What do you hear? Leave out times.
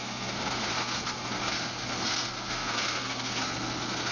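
JCB Fastrac tractor's engine running steadily under load, pulling a Krone loader wagon that is picking up grass for silage.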